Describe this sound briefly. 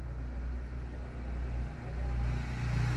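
A motor vehicle passing by.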